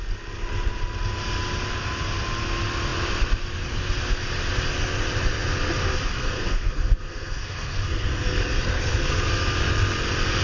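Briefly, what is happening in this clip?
Go-kart engine running at speed, its pitch rising and falling with the throttle through the corners, with heavy wind buffeting on the kart-mounted microphone.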